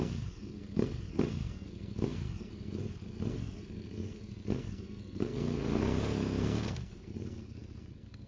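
Adventure motorcycle engine revved in a series of sharp throttle blips, each one falling away, then held at high revs for about a second and a half as the bike pulls away on dirt, before cutting off.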